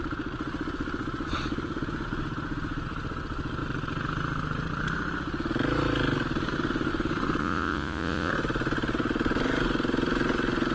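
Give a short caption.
Enduro dirt bike engine running as the bike is ridden, steady with louder stretches as the throttle is opened. A few sharp knocks and clatters come through.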